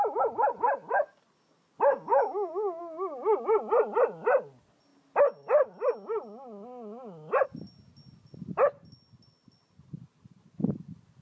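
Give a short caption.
Cocker spaniel howling.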